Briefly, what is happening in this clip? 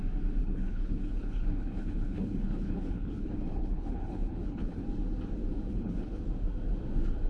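Berlin S-Bahn electric train running with a steady low rumble.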